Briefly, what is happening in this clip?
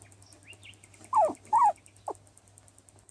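Skinny pig (hairless guinea pig) giving short, scattered squeaks, single and in quick pairs.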